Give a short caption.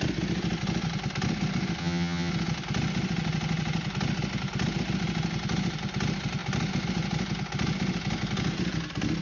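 Motorcycle engine idling steadily, left running to warm the oil before an oil change.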